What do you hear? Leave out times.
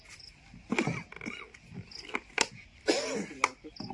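Insects chirping steadily, with several sharp knocks and a few short murmurs of voice.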